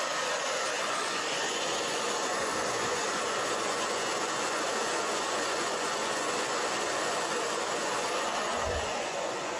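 Handheld hair dryer switched on and running steadily with a constant rush of air. About eight and a half seconds in there is a low bump, and the dryer sounds a little quieter after it.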